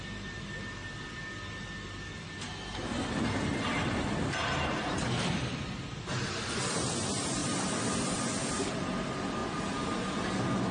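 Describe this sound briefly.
Automatic plastic vacuum forming machine running with a steady hum.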